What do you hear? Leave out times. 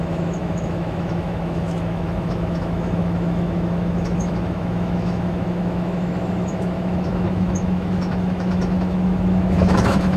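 Lorry's diesel engine and road noise heard from inside the cab while driving, a steady drone with a constant low hum.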